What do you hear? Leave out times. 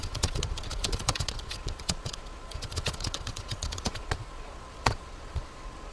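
Typing on a computer keyboard.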